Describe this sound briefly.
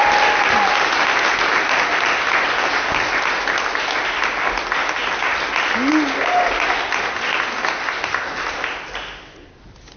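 A crowd applauding.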